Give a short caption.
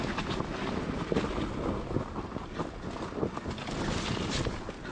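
Enduro dirt bike engine running and revving up and down as the bike is ridden over rough bush ground, with wind buffeting the microphone.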